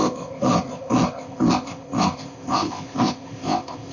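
Tailor's shears cutting through velvet suit fabric: a steady run of about nine snips, roughly two a second.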